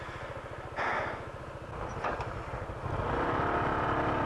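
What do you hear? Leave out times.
Adventure scooter's engine running under load while climbing a rocky gravel track.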